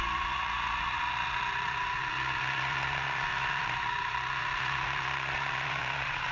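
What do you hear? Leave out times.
Motorcycle ridden at road speed: the engine running under way with steady wind and road noise.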